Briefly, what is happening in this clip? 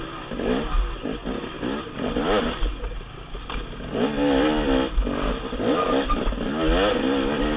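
Dirt bike engine revving up and down over and over as it is ridden along a rough trail, with scattered knocks and clatter from the bike over the uneven ground.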